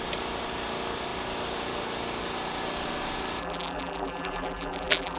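Steady mechanical hum with hiss, unchanging in level, with one sharp click about four and a half seconds in.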